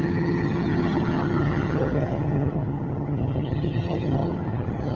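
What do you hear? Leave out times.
Combine harvester running steadily while harvesting paddy rice: engine and threshing machinery making a constant drone.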